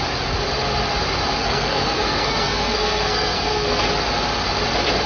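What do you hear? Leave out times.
Skid steer loader's engine running steadily under load as it carries a log, its pitch rising and falling a little.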